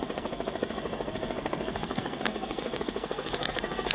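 Steady fast mechanical chugging, about a dozen beats a second, like a small engine running. A few sharp splashes come about one and a half to three and a half seconds in as a hooked tawes (silver barb) thrashes at the surface.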